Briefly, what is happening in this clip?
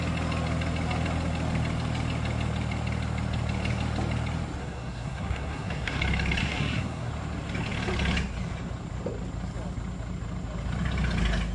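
Dump truck's diesel engine revved up and held steady to drive the hydraulic hoist as the loaded bed tips and the soil slides out.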